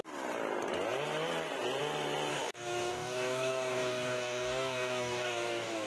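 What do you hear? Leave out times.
Petrol chainsaw, a small two-stroke engine, cutting through a tree trunk, its pitch rising and falling as the chain loads up in the wood.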